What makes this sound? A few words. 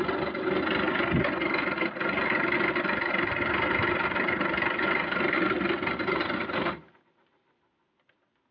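fan motor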